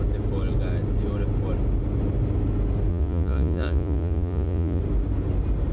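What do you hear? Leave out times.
Car on a highway heard from inside the cabin: a loud, steady rumble of road and engine noise.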